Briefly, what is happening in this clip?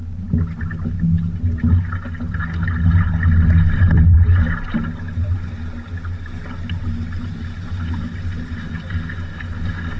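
Water slapping and sloshing against a small trimaran's hull, with a steady low rumble of wind buffeting the microphone and a few knocks of gear on the hull.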